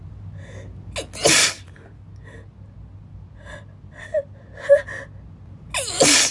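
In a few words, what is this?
sneeze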